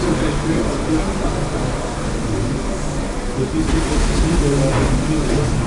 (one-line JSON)
{"title": "Alt-Urfahr, Linz, Österreich - golden pub", "date": "2015-01-02 20:52:00", "description": "golden pub, linz-urfahr", "latitude": "48.31", "longitude": "14.28", "altitude": "270", "timezone": "Europe/Vienna"}